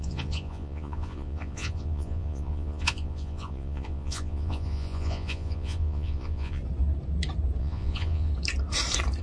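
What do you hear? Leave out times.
Close-miked chewing of a mouthful of tilapia fish curry and rice, with frequent short sharp mouth clicks, over a steady low hum.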